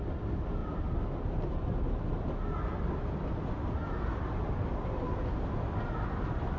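Railway station ambience: a steady low rumble through a large platform hall, with no distinct events.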